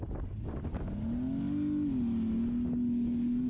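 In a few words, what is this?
vehicle engine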